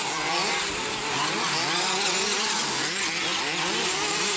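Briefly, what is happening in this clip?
Several 1/5-scale off-road RC cars' small two-stroke petrol engines revving up and down as they race, their pitches overlapping and constantly rising and falling with the throttle.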